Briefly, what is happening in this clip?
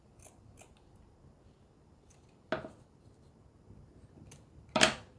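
Scissors cutting a piece of black fibre mat: a series of separate short snips and handling rustles, with a few sharper strokes.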